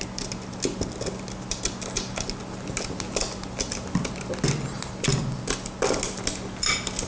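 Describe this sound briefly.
Hex screwdriver tightening screws into a bracket on aluminium C-channel: irregular small metal clicks and ticks, a few with a brief metallic ring.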